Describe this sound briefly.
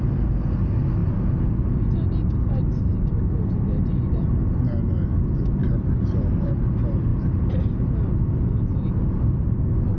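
Steady road and engine noise heard inside a car's cabin while driving, a constant low rumble with a few faint ticks and rattles over it.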